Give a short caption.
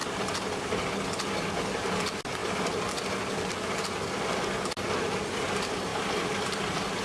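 Web-fed business-forms printing press (a reel-to-pack converter) running: a loud, steady mechanical clatter and hiss of rollers and gears.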